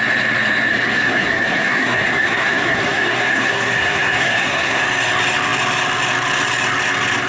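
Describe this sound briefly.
Metal lathe running while a drill bit fed from the tailstock bores out the centre hole of a snowmobile drive clutch, with a steady cutting whine over the motor hum.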